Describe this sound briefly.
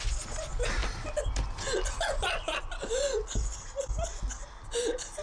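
People laughing and snickering in short bursts under their breath, over rustling and bumping from the hand-held camera.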